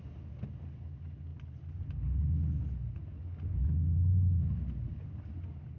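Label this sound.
truck engine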